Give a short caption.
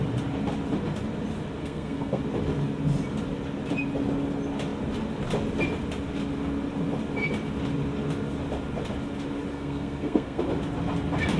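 Jōmō Electric Railway 700-series electric train (ex-Keiō 3000 series) running between stations: wheels clicking over rail joints over a steady hum and rumble.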